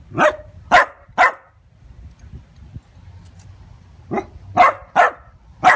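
Dachshund barking: three sharp barks, a pause of nearly three seconds, then four more.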